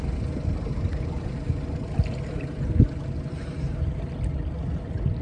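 Water lapping and sloshing against a small boat's hull, with an uneven low rumble and a single thump about three seconds in.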